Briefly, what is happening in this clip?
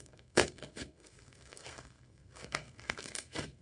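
Glossy slime squeezed, stretched and pressed by hand, giving irregular sticky pops and crackles with a few short pauses.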